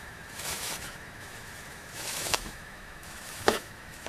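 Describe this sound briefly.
Cling film crinkling and rustling as it is peeled off a sandwich, with a few sharp crackling clicks.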